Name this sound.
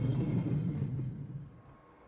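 train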